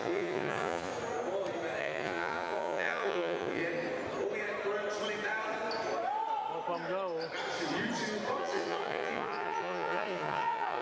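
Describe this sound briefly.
Basketball game in a gymnasium: a ball bouncing on the hardwood floor, with the voices of players and spectators echoing through the hall.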